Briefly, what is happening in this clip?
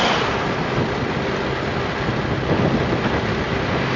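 Wind rushing over the microphone during a motorbike ride, with the bike's engine running underneath.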